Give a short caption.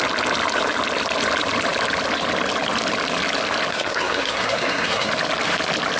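Fish and cucumber curry boiling in a large metal cooking pot: a steady bubbling.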